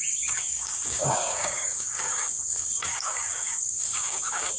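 Insects buzzing steadily at a high pitch, with a few sharp clicks.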